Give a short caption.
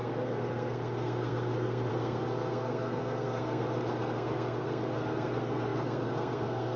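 Metal lathe running steadily, its spindle turning a hardened steel axle while a carbide insert cuts the old splines down. The lathe gives an even, unbroken machine hum.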